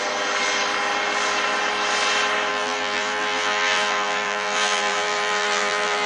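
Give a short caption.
Parasport Fun-Alu 125 paramotor's two-stroke engine and propeller droning steadily in flight.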